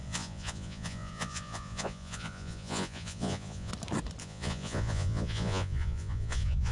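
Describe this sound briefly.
Dry twigs and kindling cracking and crinkling: a string of irregular sharp snaps, some louder than others, typical of dry wood and tinder being handled for a campfire.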